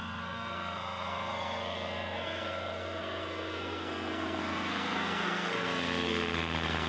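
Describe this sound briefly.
Two-stroke engine of an Avid light aircraft at climb power as it takes off and flies overhead.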